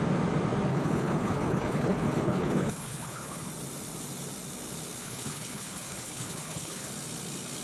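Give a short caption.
Handheld fiber laser welder running along a joint in thick metal plate: a steady, loud hissing crackle of the weld and its spatter.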